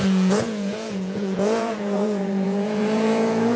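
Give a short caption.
Rally cars' small petrol engines, among them a Peugeot 106, revving hard at full throttle as they pass one after another, the pitch climbing and dropping with each gear change and lift-off.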